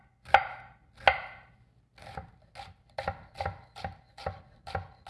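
Kitchen knife slicing a red onion on a wooden cutting board: two firm chops in the first second and a half, then a quicker run of lighter cuts, about three a second.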